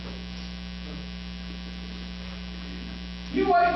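Steady electrical mains hum in a quiet room, with a voice starting near the end.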